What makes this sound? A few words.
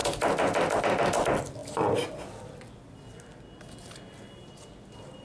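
knife chopping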